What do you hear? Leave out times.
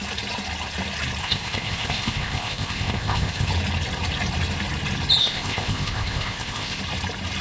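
Water falling from a spout into a koi pond, a steady splashing and trickling.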